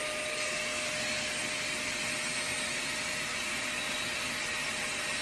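Handheld vacuum cleaner running steadily with a constant motor whine, its nozzle held over a fried egg to suck up the excess pepper.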